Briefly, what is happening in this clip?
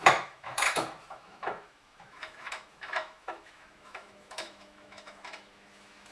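Socket ratchet wrench clicking in quick bursts of short strokes while bolts on a metal machine frame are undone, with a few knocks and clinks of metal parts being handled in between.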